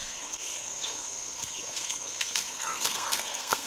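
Steady high-pitched insect chorus in the woods, with a few light clicks of pebbles shifting in the second half.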